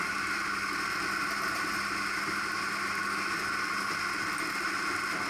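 Eureka Mignon electric burr grinder running a timed espresso dose, set to 8.2 seconds, with a steady motor whir that cuts off about five and a half seconds in.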